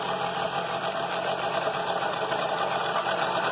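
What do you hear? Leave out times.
Scroll saw running steadily, its reciprocating blade cutting slowly through thick wood to saw out a bowl ring.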